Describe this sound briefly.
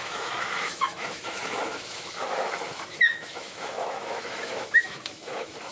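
A seven-month-old Shetland sheepdog puppy gives about five short, sharp yips while playing in water.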